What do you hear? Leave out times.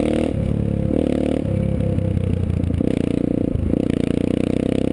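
Dirt bike engine revving up and falling back again and again as it is ridden through the gears, heard from a helmet-mounted camera, with frequent clatter and rattling over the engine.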